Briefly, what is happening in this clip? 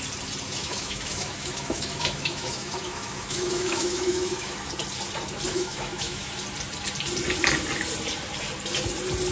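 Bathroom tap running into a washbasin while hands scoop and splash the water onto a face.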